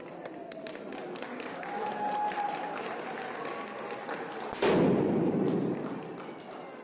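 A confetti cannon fires with a sudden loud bang and a rush of air about four and a half seconds in, over the chatter of a crowd.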